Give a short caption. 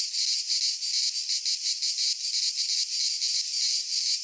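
Cicadas buzzing: a steady, high-pitched drone with a fast flutter in it, going on without a break.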